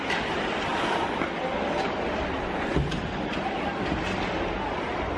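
Ice hockey arena ambience: a steady murmur of the crowd with skates on the ice, and now and then a sharp click of a stick or puck.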